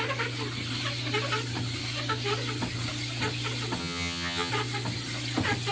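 Cylinder honing machine running, its hone working in the bore of a Kawasaki 900 cylinder under flooding oil. This is the final honing to size for a press-fit sleeve. It makes a steady motor hum with a hiss and many small irregular ticks, and cuts off suddenly near the end.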